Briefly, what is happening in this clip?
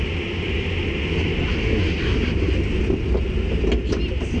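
Log flume boat being hauled up the lift hill by its chain conveyor: a steady rumbling clatter.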